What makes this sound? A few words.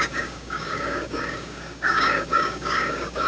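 stylus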